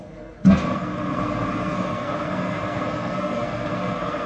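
A bakery spiral dough mixer switches on with a sharp thump about half a second in, then runs steadily at first speed, its motor humming as the hook starts kneading flour, eggs and liquid levain into croissant dough.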